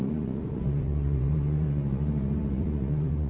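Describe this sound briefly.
MAN Lion's City articulated bus's diesel engine and ZF automatic gearbox, heard from inside the cabin.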